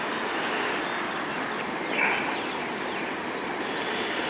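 Steady rushing of a fast-flowing river, with a short high chirp about two seconds in.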